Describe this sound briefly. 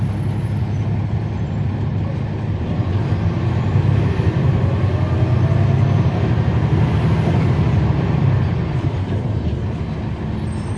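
Cummins ISL9 diesel engine of a NABI 416.15 city bus heard from the rear seats.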